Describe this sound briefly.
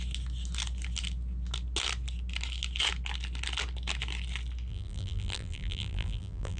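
Crinkling and crackling of plastic card packaging as trading cards are handled.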